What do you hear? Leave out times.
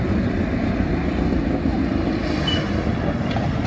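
Boeing 737-800's CFM56-7B turbofan engines at climb power just after takeoff.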